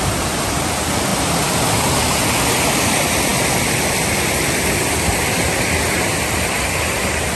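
Steady rush of a rocky forest creek running over stones.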